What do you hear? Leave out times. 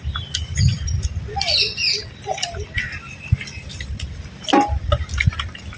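Small birds chirping in the background.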